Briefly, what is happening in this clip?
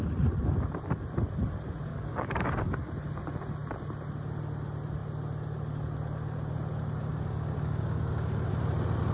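1962 Minneapolis-Moline 4-Star tractor engine running at idle.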